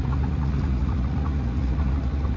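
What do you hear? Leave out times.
Scania K440 coach running, heard from inside the passenger cabin: a steady low engine and road rumble.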